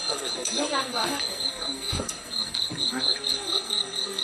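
An insect chirping in a high, even pulse about five times a second, with faint voices underneath and a short knock about two seconds in.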